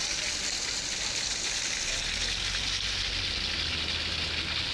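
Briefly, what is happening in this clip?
Steady rush of water from the Hussainabad waterfall and its stream, an even hiss with a low rumble beneath.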